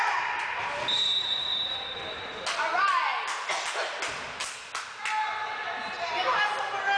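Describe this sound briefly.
Voices shouting in a gym.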